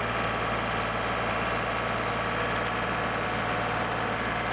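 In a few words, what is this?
tractor engine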